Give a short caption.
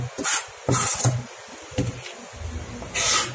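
Soft chalk pastel stick rubbed back and forth on drawing paper in many short, repeated strokes, a faint scraping.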